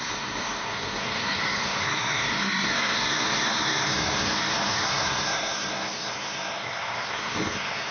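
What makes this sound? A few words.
vehicle engine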